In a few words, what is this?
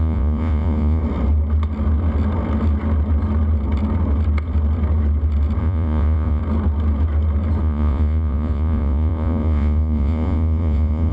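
wind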